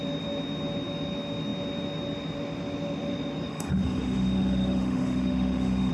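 CNC router jogging its A axis: a faint steady hum with a high whine. About three and a half seconds in, the axis drive starts with a click and runs as a steady low drone for about three seconds.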